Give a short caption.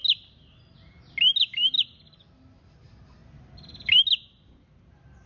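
Caged prenjak singing.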